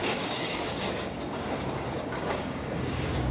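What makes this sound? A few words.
hydraulic breaker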